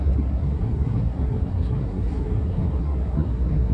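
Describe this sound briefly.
Steady low rumble of a moving vehicle's engine and road noise, heard from inside the vehicle.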